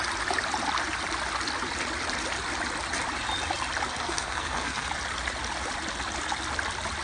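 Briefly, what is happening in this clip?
Shallow creek water running over a stony bed: a steady hiss.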